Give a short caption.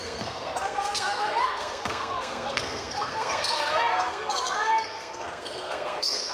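Live indoor basketball game: a ball bouncing on a hardwood court amid indistinct shouts and calls from players and spectators, with the echo of a large sports hall.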